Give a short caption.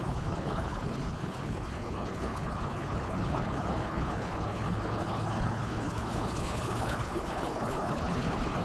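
Steady rushing noise of a vehicle on the move: tyre and wind noise, even throughout with no distinct events.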